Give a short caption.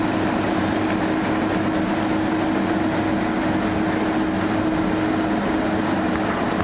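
Steady cabin noise inside a Boeing 767-200 taxiing after landing: the engines at taxi power and the cabin air, with a constant low hum.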